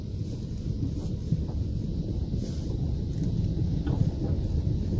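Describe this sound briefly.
Low, steady rumble of a vehicle driving slowly on a rough gravel forest track, heard from inside the cab, with a few faint knocks from the bumps.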